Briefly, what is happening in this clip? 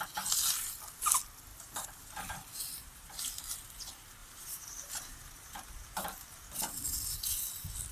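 Whole mushrooms sizzling as they fry in olive oil in a small pan, with irregular scraping and clattering as they are stirred.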